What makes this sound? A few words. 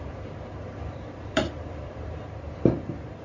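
kitchenware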